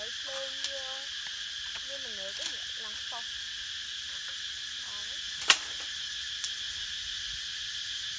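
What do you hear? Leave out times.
Steady, shrill drone of a forest insect chorus, with a few sharp clicks or knocks over it.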